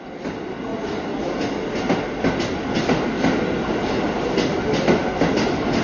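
Keisei commuter train running past on the adjacent track: its wheels click irregularly over rail joints and points, about two clicks a second, over a steady rumble.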